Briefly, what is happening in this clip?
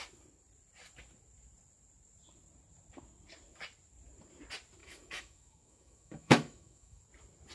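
Scattered footsteps and shoe scuffs on a concrete floor.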